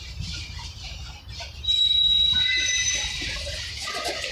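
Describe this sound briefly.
Freight train of open-top hopper cars rolling past, wheels rumbling steadily on the rail.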